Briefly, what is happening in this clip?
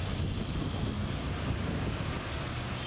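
Riding in an auto-rickshaw through city traffic: the rickshaw's engine runs steadily under a constant din of traffic, while vehicle horns beep now and then, high and short, several times.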